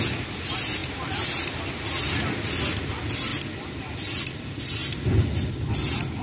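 Airbrush spraying paint in short, regular bursts of hiss as the trigger is pulsed, about ten bursts with quiet gaps between.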